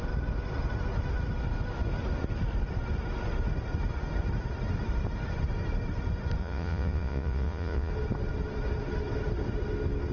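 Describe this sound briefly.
Wind rushing over the handlebar-mounted camera microphone as a 48 V mid-drive electric bike runs flat out at about 45–50 km/h.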